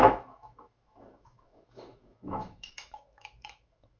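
Kitchen handling sounds of a spoon and ingredient containers: a short knock just after the start, soft scattered handling noises, then a quick run of sharp clicks near the end.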